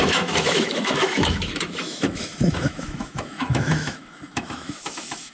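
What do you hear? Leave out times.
Handling noise.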